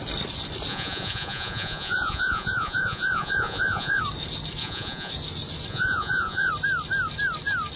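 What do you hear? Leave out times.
Pigeons at a coop: a rapid fluttering rustle of wings.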